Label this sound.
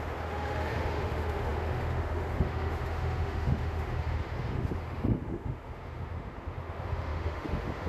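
tractor engine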